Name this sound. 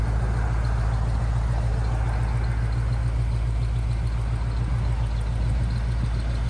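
truck engine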